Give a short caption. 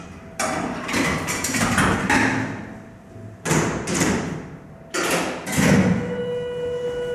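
Paint cans being loaded and clamped into Galileo and GA450 paint mixers: a run of knocks, thumps and clanks.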